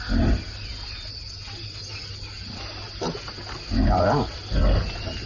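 Pigs grunting: three short grunts, one just after the start and two close together near the end.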